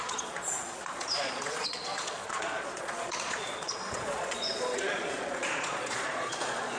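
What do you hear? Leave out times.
Table tennis balls clicking sharply off bats and table during a rally, with more clicks from other tables and a murmur of voices around.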